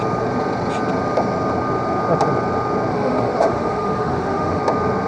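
Steady mechanical hum with a high, even whine from an open cable lift running along its steel cables, with a few sharp clicks.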